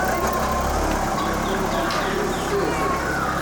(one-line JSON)
{"title": "Manlleu, Barcelona, España - Col-legi el Carme", "date": "2012-10-06 12:49:00", "description": "Col-legi el Carme", "latitude": "42.00", "longitude": "2.28", "altitude": "454", "timezone": "Europe/Madrid"}